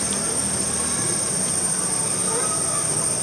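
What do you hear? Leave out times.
Insects droning steadily at one high pitch.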